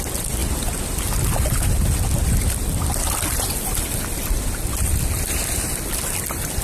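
Wind rumbling on the microphone over a choppy lake, with small waves lapping at the water's edge.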